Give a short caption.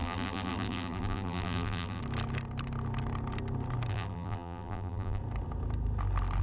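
Off-road vehicle's engine running steadily at low speed as it crawls over a rocky trail.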